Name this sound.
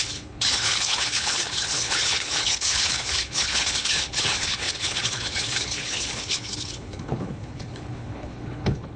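aluminium foil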